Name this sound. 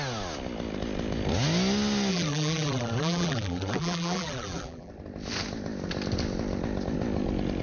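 chainsaw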